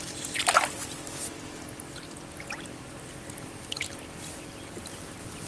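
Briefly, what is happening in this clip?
Light water trickling and dripping at the kayak.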